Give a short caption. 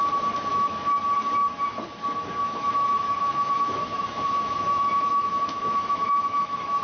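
Narrow-gauge railway carriage wheels squealing with one steady high tone as the train moves slowly along the platform.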